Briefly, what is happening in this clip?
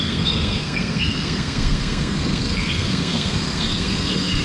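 Outdoor ambience.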